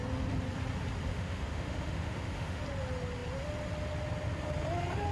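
The brushless electric motor of a radio-controlled boat whines faintly across the water, its pitch shifting with the throttle and stepping higher about four and a half seconds in, over a steady low rumble of background noise.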